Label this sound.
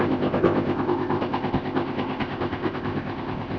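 steam train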